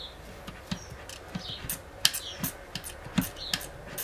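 A dozen or so irregular light metallic clicks and taps as the gears, shafts and selector fork inside an opened Peugeot BE4 manual gearbox are worked by hand. The sharpest click comes a little past two seconds in.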